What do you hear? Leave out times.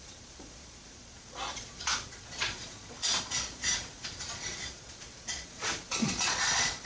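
Light metal clinks, knocks and scrapes as a steel control cable with loose ferrules is pulled up through a steel steering column tube on a hooked wire.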